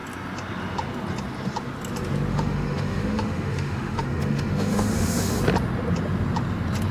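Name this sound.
car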